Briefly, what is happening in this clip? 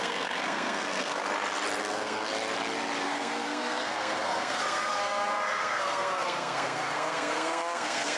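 Several four-cylinder bomber race cars' engines racing together, revving up and down as they go through the turns. The pitch keeps rising and falling as the cars pass.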